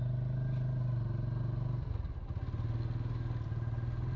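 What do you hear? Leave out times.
Motorcycle engine running steadily under way.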